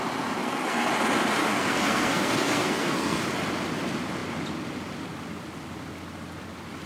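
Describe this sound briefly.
Small waves washing onto a rocky cobble shore.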